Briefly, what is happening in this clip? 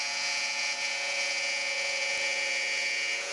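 Cordless jigsaw running and cutting through a metal panel, with a vacuum cleaner running alongside at the cut.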